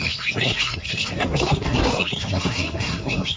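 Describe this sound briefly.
Many birds calling at once: a dense chorus of short, overlapping chirps over a low background rumble.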